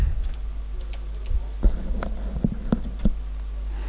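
Computer keyboard and mouse clicking: a handful of separate sharp key and button clicks spread over a few seconds, as a short code is typed and a button pressed, over a faint low steady hum.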